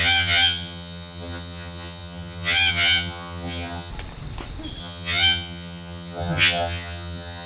Parque Nacional Natural Amacayacu, Amazonas, Colombia - Pájaro Arrendajo
Este pájaro imita a otras aves, ranas y hasta machete afilando
20 August 2013, 18:05